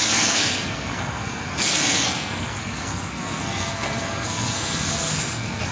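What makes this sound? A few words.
spray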